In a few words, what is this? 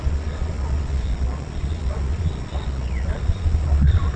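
wind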